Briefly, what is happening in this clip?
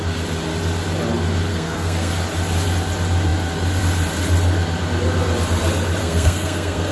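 Electric motor of a stainless steel mixing machine running with a steady low hum.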